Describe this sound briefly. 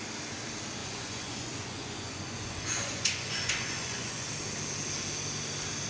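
Steady hum and hiss of a 1000 W robotic laser welding machine running.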